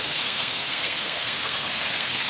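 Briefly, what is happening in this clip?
Heavy rain pouring steadily onto wet grass and bare, puddled ground: a dense, even hiss.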